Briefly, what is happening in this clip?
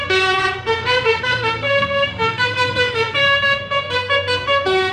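Basuri telolet horn on an Aria Surya Trans coach playing a fast multi-note tune on its air horns.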